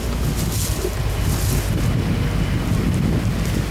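Wind rumbling on the microphone in an open field, with a brief faint rustle of crop stubble a little under a second in as a hand digs into the loosened soil.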